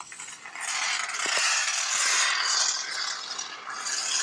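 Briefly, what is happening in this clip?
Expanding polyurethane spray foam hissing and sputtering out of an aerosol can through a thin straw.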